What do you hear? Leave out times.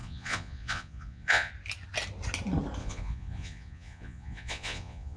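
Oyster knife prying at a raw oyster's shell held in a cloth: scattered clicks and scrapes of the steel blade on shell.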